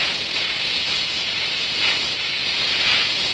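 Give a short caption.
Oxy-acetylene welding torch flame hissing steadily as it welds thick plate.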